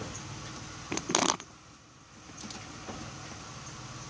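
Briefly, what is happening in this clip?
2004 Pontiac Grand Prix GTP's supercharged 3.8-litre V6 idling.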